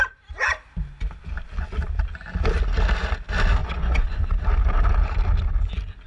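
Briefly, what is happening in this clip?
A dog barking and growling repeatedly at close range, over the rumble of a small RC car driving over rough asphalt. The rumble stops and starts several times as the car halts and moves off again.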